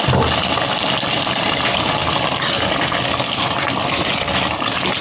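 Pot of palm-oil vegetable soup simmering and bubbling on the stove while a wooden spoon stirs through it, with a soft knock of the spoon just after the start.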